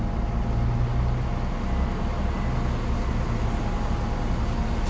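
Parked tour coach idling: a steady, even low engine rumble with a faint constant hum above it.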